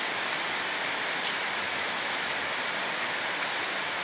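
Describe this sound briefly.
Steady light rain falling, an even hiss with a few sharper drop ticks here and there.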